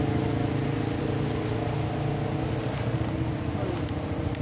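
A steady low motor hum with a thin constant high whine over it, and two sharp clicks near the end.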